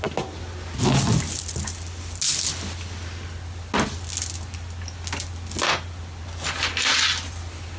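Strands of gemstone chip beads and other costume jewelry being handled on a towel, clinking and rattling in a handful of short, sharp bursts.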